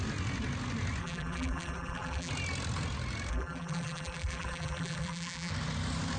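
Engines of a mud-caked lifted pickup truck and then a small old tractor running as they drive past: a steady low rumble, with a steadier engine tone coming in about four and a half seconds in.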